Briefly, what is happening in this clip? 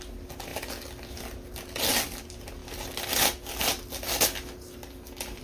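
Wrapping paper crinkling and tearing as a present is unwrapped, in a series of short bursts.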